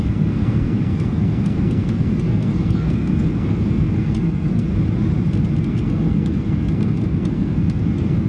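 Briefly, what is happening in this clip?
Steady cabin noise inside a Boeing 737-800 in flight: its CFM56 jet engines and the airflow over the fuselage make an even low rumble.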